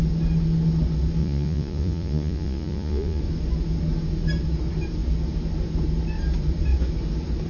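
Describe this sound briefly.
Virginia Railway Express bilevel commuter car in motion, heard from inside on the upper deck: a steady running rumble with a low hum that swells and fades several times, and a few faint clicks and rattles.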